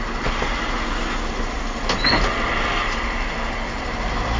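Steady running and road noise of a city bus in motion, heard from its dashcam in the cab: a low rumble with hiss, plus a couple of clicks and a brief squeak about two seconds in.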